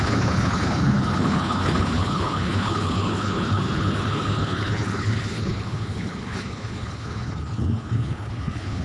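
Loaded dump truck passing close by, its diesel engine and tyres on the wet road loud at first, then fading steadily as it drives away from about four and a half seconds in.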